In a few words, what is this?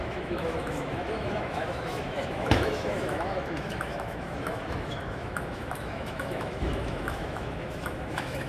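table tennis ball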